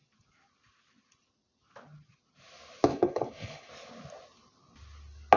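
Handling noise from a mirrorless camera being handled and set down on a glass-topped kitchen scale: after a quiet start, a cluster of quick clicks and knocks midway, then one sharp knock near the end.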